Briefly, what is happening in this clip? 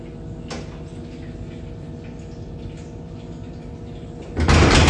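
Oven door of a kitchen range pulled open with a couple of light clicks.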